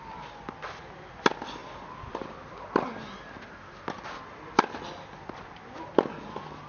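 Tennis ball struck by rackets in a groundstroke rally on a clay court: four sharp pops roughly every one and a half seconds, with fainter knocks between them.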